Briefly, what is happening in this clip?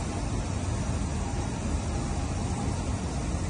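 Cessna 152's four-cylinder Lycoming engine and propeller running steadily, heard from inside the cabin as a constant low hum under a broad rush.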